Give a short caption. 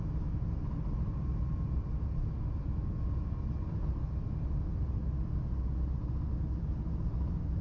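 S-Bahn train running at speed, heard from inside the carriage: a steady low rumble of wheels on rails.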